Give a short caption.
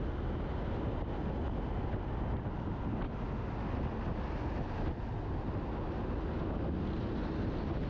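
Wind buffeting the microphone of a riding motorbike, mixed with road and engine noise, steady throughout.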